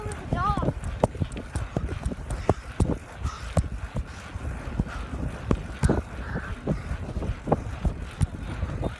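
Irregular knocks and rumbling of a phone being handled or carried while walking, with a short voice sound about half a second in.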